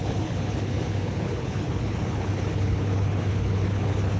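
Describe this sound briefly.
Diesel truck engine idling steadily with a deep, even hum.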